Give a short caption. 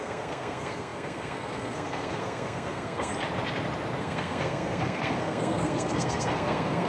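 Diesel tourist train approaching along the riverbank, growing steadily louder, with birds chirping.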